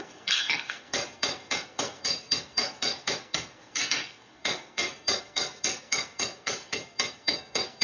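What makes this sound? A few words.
hammer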